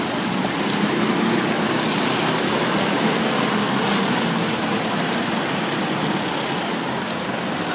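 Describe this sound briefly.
Street traffic: a steady noise of passing vehicles.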